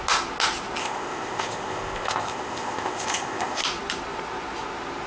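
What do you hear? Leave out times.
Plastic pouch of seaweed noodles crinkling and crackling as it is handled and turned over.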